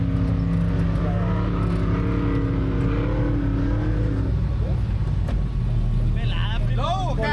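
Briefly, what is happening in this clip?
Off-road truck engine driving through soft sand dunes.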